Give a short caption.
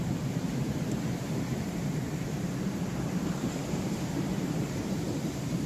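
Passenger train rolling through floodwater over the track, its wheels and bogies churning the water into a continuous rushing splash over a deep, steady rumble.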